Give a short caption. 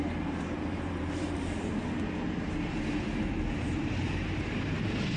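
Steady low hum of a train standing in the station, its engine or onboard equipment running at rest.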